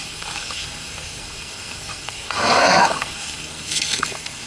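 Handling noise in an inflatable boat: a short rustling swish about two and a half seconds in, then a sharp click about a second later, over a quiet background.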